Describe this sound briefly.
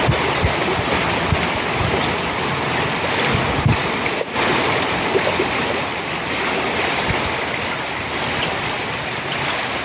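Steady rush of flowing water, a stream running through a ford.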